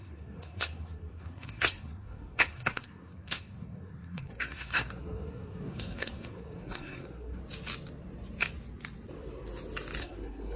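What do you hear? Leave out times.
A knife slitting and scraping the skin of raw green plantains: a quick series of sharp scrapes and snaps at irregular intervals as the tough peel is cut and pried off.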